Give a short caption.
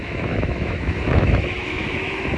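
Wind buffeting the microphone: a steady, loud rush of noise, heaviest in the low end.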